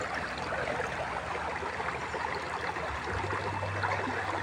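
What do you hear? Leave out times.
Shallow rocky stream flowing: a steady rush of water over stones.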